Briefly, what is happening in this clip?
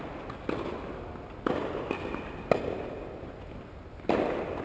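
Tennis balls being hit and bouncing: a string of sharp pops, each echoing and fading in a large indoor tennis hall.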